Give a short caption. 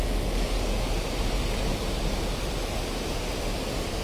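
Steady rushing of river water pouring over a low concrete weir, a constant even roar with no breaks.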